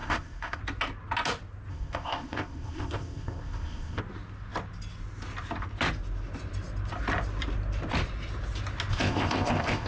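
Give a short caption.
Irregular clicks and knocks of the table saw's metal blade carriage and bracket plates against its red plastic housing as the assembly is handled and fitted in.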